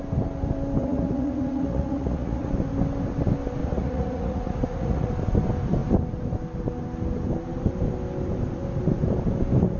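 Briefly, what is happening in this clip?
Wind buffeting the microphone in gusts, with a few steady held tones running underneath.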